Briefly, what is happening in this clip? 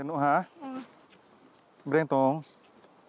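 Steady high-pitched buzzing of insects.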